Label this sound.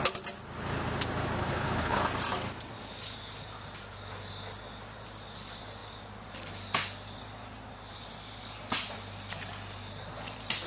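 footsteps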